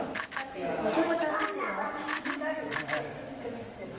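Onlookers chattering, cut by about four sharp clicks, most of them in quick pairs, typical of camera shutters.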